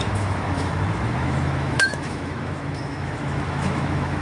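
A single sharp metallic clink with a short ring about two seconds in, typical of a softball striking an aluminium bat or the cage's metal frame, over a steady low machine hum.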